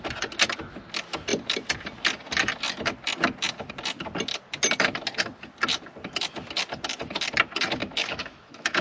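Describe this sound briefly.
Metal wrenches clicking and clinking against the boat's steering-shaft nut and helm fittings: many quick, irregular ticks throughout.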